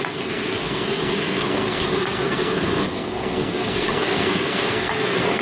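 Chicken and vegetables sizzling as they are stir-fried in a nonstick wok over a gas burner: a steady frying hiss with a few light taps of the wooden spatula against the pan.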